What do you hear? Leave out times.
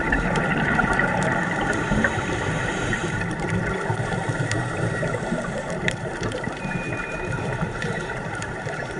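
Underwater sound picked up by a diving camera at depth: a scuba diver's exhaled bubbles gurgling and rushing, swelling louder now and then, over a steady hiss with scattered sharp clicks.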